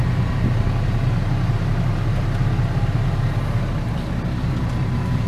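Ford 7840 tractor engine running steadily while the tractor drives slowly, heard from inside the cab, with a few rattles near the end.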